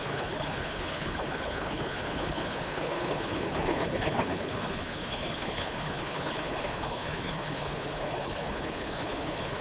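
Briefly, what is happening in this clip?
Empty covered hopper cars of a freight train passing at speed: a steady rumble and clatter of steel wheels on the rails, with faint wheel squeal at times.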